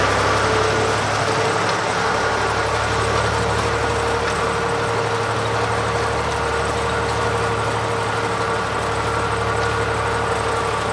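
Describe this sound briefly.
Diesel farm tractor engine running steadily as it pulls a tillage implement through a field of cotton plants.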